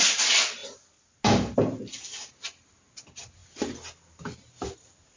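Workshop handling noises: a brief loud scrape or rustle, then a heavy thud with a short rattle about one and a half seconds in, followed by a few light knocks.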